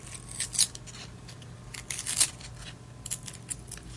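Topps Chrome basketball cards sliding against each other as they are thumbed through a pack-sized stack by hand: a few faint, brief swishes of card stock.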